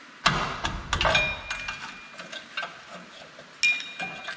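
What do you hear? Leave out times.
Scattered metal clicks and clinks, a few with a short ring, from the rusty parking-brake shoe hold-down clips, springs and shoes of a 2003 Ford F-150 rear brake being worked off the backing plate with a hand tool.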